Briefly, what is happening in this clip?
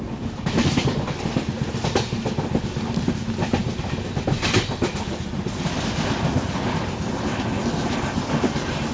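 Moving passenger train: a steady rumble and hum, with wheels clicking and clattering over the rails.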